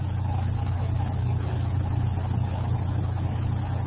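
A steady, faint low hum of background noise with no other sound.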